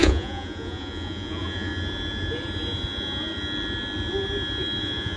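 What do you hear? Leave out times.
Electric locomotive E68066 creeping forward while shunting, its electrical equipment giving a steady high whine over a low hum.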